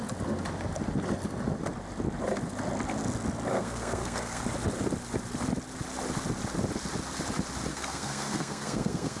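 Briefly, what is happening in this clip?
A motor launch's engine running steadily, its pitch shifting a few times, with wind buffeting the microphone and water noise from the moving boat.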